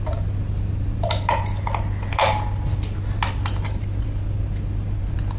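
Small batteries being pressed into the plastic battery compartment of a handheld LED video light: a series of irregular light plastic clicks and taps, the sharpest about two seconds in.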